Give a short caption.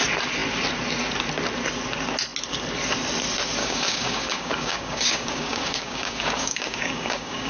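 Close-miked mouth sounds of a person eating jokbal (braised pig's trotters) and side dishes: wet chewing, biting and lip smacks, many sharp irregular clicks. A low steady hum runs underneath.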